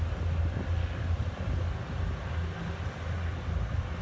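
Low, steady engine drone with heavy wind noise buffeting the microphone.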